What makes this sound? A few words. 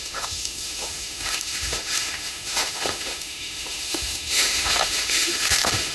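frying food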